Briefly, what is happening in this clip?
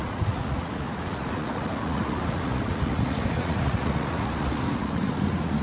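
Wind buffeting the microphone: a steady, uneven rush with no distinct events.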